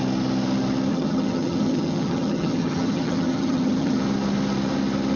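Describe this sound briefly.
Cessna 172's piston engine and propeller droning steadily, heard from inside the cabin, with cabin air noise over it.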